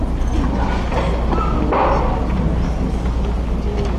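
Hard-soled footsteps clicking on a tile floor in a large hall, with one brief louder noise about two seconds in.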